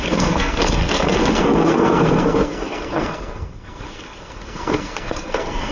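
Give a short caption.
Mountain bike being ridden over a rough trail: the tyres and frame rattle and crackle continuously, with a low rumble of wind on the microphone.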